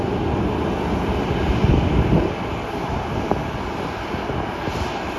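Boeing 737 jet engines running at taxi power: a steady low rumble with a jet hiss, swelling briefly about one and a half seconds in.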